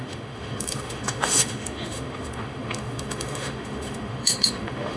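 Someone chewing a mouthful of grilled pig's feet, with small wet, squishy chewing sounds. About four and a half seconds in come two sharp clicks in quick succession.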